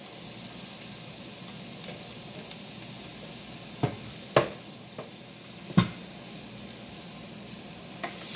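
Marinated steaks sizzling on the hot plate of a Cuisinart Griddler contact grill, with three sharp knocks from handling the meat and grill. Near the end the sizzling swells as the grill's lid comes down onto the steaks.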